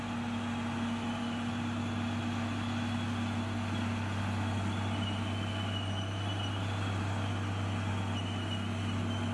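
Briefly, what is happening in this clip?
Komatsu D58E bulldozer's diesel engine running with a steady drone.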